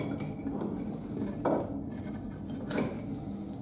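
Split firewood being laid by hand into the steel fuel chamber of an MPM DS lower-combustion boiler, the logs knocking against each other and the chamber walls: three knocks, the loudest a little past halfway.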